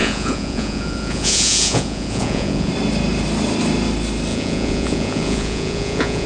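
Inside a Stockholm Metro C6 subway car standing still in a tunnel: the steady low hum of the train's equipment, with a short hiss about one and a half seconds in and a couple of faint clicks.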